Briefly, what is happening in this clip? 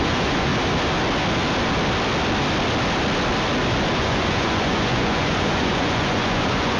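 Steady, even rushing hiss of airflow and propeller noise on the microphone of a camcorder carried aboard an RC aircraft in flight, with a faint steady whine underneath.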